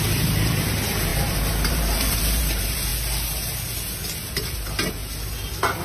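Egg and diced vegetables sizzling in a hot steel wok while a metal ladle stirs and scrapes them. The ladle clacks sharply against the wok three times in the last two seconds, the last strike the loudest.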